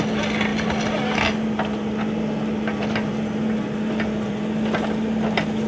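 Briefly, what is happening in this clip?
Backhoe loader engine running steadily with a constant hum while a Dipperfox SC600 stump crusher breaks up a tree stump, giving scattered sharp cracks of splitting wood.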